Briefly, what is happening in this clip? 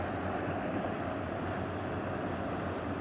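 Engine of a small steel workboat passing close by.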